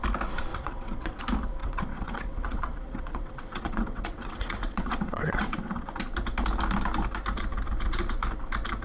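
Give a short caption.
Computer keyboard typing in irregular runs of keystrokes, over a faint low hum.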